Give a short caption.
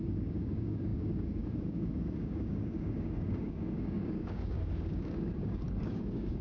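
Cabin noise of a Ryanair Boeing 737-800 on landing: the deep, steady rush of the jet engines and airflow.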